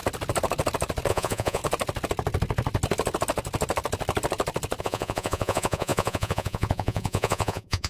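Wire whisk beating eggs in a stainless steel bowl: fast, even clicking of the wires against the metal, about ten strokes a second. The strokes break up near the end and stop.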